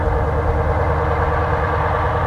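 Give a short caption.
Distant heavy truck's diesel engine running steadily as the truck approaches slowly, growing gradually louder.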